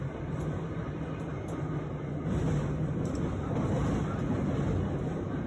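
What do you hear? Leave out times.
Trolley car running on rails through a tunnel, heard from inside the wooden car: a steady rumble of wheels on track with a few faint clicks.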